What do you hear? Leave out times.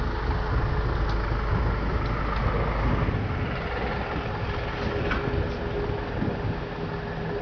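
City street traffic: a continuous rumble of passing cars and heavy vehicles such as trucks and buses, their engines running.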